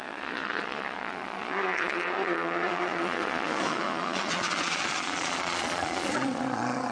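Lancia Delta Integrale rally car's turbocharged 2.0-litre four-cylinder engine under hard acceleration as the car approaches and takes a corner, growing louder about one and a half seconds in, with some sharp crackles around the middle. Near the end the engine note settles to a lower, steadier pitch.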